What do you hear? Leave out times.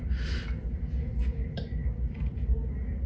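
Small hair scissors snipping wig lace.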